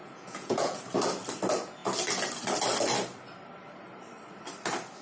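Hard plastic sport-stacking cups clacking rapidly as they are stacked up and brought down in a timed run. The clatter starts about half a second in and lasts about two and a half seconds.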